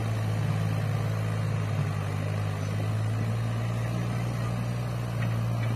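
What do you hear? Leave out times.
New Holland 3630 tractor's three-cylinder diesel engine labouring steadily under a very heavy pull, hauling two loaded sugarcane trolleys hard enough to lift the tractor's front wheels off the ground.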